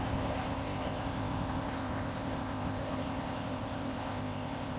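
1928 Bugatti Type 13's four-cylinder engine running as the car drives along, its note steady and easing slightly lower midway, under a steady hiss of wind and rain.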